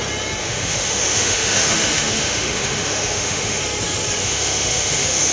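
Steady wash of surf over the shallows, with the drone of a motorboat's outboard engine running offshore.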